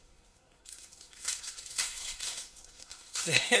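Foil trading-card pack being torn open and crinkled by hand: a crackling run of tearing and crinkling from about a second in. A man's voice starts near the end.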